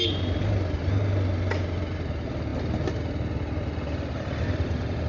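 TVS Apache RR310's single-cylinder engine running steadily at low revs while riding slowly. A short horn toot sounds right at the start.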